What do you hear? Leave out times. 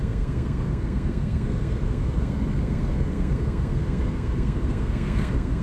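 Steady road noise inside a moving car: a low, even rumble of tyres on asphalt and air rushing past.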